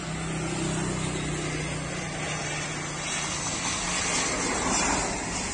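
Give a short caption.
Jet aircraft on landing approach, blended with cars and motorbikes passing along the road.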